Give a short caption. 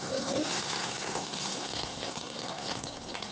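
Cumin seeds, a dried red chilli and ginger paste sizzling in hot oil in a kadhai: a steady crackling hiss.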